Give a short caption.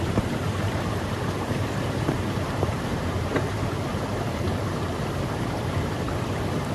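Shallow stream running over stones in a steady wash of water noise, with a few faint knocks now and then.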